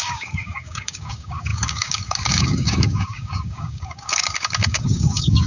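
Freshly caught tilapia flapping and slapping in a bucket and in the cast net as they are picked out by hand. They come as a few bursts of quick, sharp clicks over a low rumble.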